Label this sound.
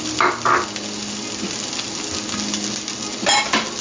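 frying beans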